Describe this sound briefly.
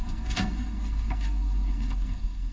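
A few sharp knocks and clicks as a screwed panel above a microwave is worked loose by hand.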